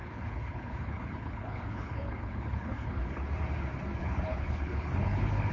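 Level crossing warning alarm sounding as a steady tone over a low traffic rumble, with the barriers down and the road lights flashing. About five seconds in, a deeper hum comes in and grows louder.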